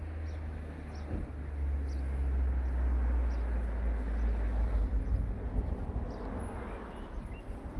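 Outdoor ambient noise: a low rumble that swells over a few seconds and then fades, with faint short high chirps about once a second.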